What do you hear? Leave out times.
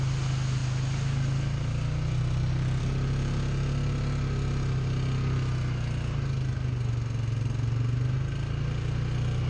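ATV engine running steadily at low trail speed, heard from on board. Its drone rises and falls slightly with the throttle.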